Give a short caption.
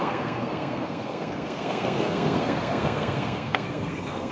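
Sea waves washing onto a rocky shore: a steady rushing surf noise, starting a moment in.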